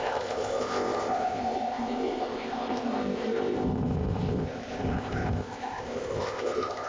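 Wind buffeting the microphone on a high open platform, with steady held tones underneath that shift in pitch a few times.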